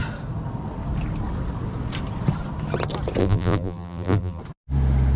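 Bluefish being gaffed and hauled aboard a fishing boat: a run of sharp knocks and slaps over wind and water noise. Shortly before the end it cuts to the steady low drone of the boat's engine running underway.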